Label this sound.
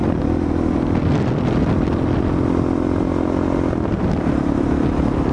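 motorcycle engine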